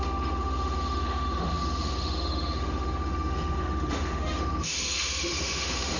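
Stationary train car's on-board equipment humming steadily, with a constant high whine. About five seconds in, the low hum cuts out and a loud hiss of compressed air starts as the car's pneumatic side door is worked.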